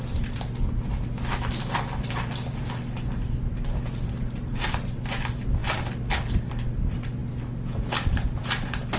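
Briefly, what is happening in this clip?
In-shell nuts clattering and rattling in a plastic bowl and spilling onto cloth as a Catalina macaw digs through them with its beak and flings them out, in irregular flurries over a steady low hum.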